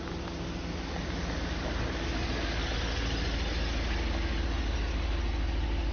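Ram Power Wagon's 6.4-litre Hemi V8 running low and steady as the truck crawls slowly directly overhead, its rumble growing gradually louder as it comes over.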